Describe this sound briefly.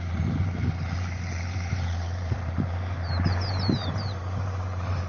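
Distant John Deere 4455 tractor's six-cylinder diesel engine running steadily under load as a low, even drone.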